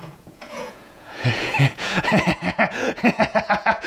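A man laughing: a quick run of pitched 'ha-ha' pulses, about five or six a second, that starts about one and a half seconds in and grows louder.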